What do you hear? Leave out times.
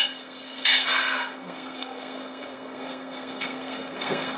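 Metal fork and spoon clinking and scraping on a ceramic dinner plate.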